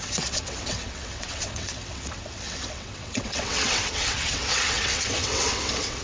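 Wire cutters snipping through wires in a car's wiring harness: one sharp click a little past halfway, with smaller ticks and the rustle of wires and gloved hands handling the bundle after it.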